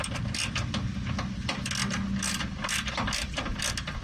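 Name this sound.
ratchet wrench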